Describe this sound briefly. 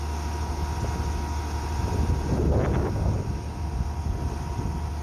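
Engine of a flatbed crane truck running steadily, with a faint steady whine over it, while its truck-mounted knuckle-boom crane holds a load.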